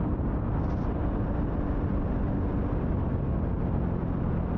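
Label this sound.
motorcycle engine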